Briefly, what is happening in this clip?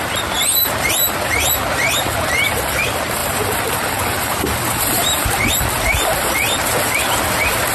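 Guinea pigs wheeking, short series of rising squeals in bursts, over the steady hiss of heavy rain.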